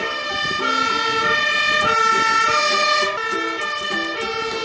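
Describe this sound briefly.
MAN fire engine with a Magirus aerial ladder sounding its two-tone siren, which keeps alternating between a high and a low note.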